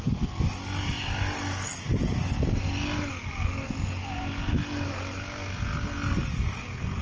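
A motor engine running steadily in the background, a low even hum, with irregular low thumps of wind buffeting the microphone.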